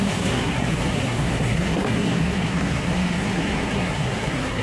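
Steady road traffic noise with a low engine hum, and a single light clink about two seconds in.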